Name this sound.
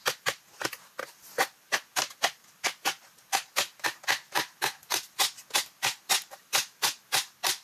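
tool strikes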